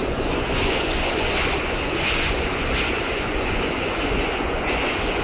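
New York City subway train running between stations, heard from inside the car: a loud, steady rush of wheel and tunnel noise that swells briefly several times.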